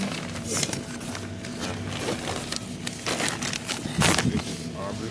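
Rustling, rubbing handling noise with scattered clicks, from the phone being pressed and shifted against a cloth car seat, with faint voices underneath.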